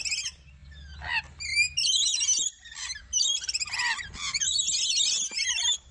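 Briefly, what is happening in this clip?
A flock of rainbow lorikeets calling noisily: many short, high-pitched calls overlap, broken by a few brief pauses.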